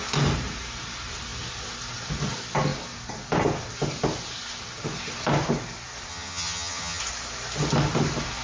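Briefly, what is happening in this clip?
Wooden spoon stirring a saucepan of simmering sauce, knocking against the pan at irregular intervals.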